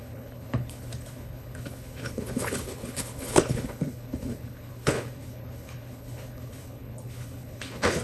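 Packaging and a plastic-wrapped air compressor being handled and set down on a table: scattered knocks, thuds and rustles of plastic and cardboard, the loudest about three and a half seconds in, over a steady low hum.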